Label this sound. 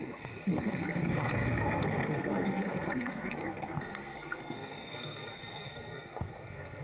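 scuba bubbles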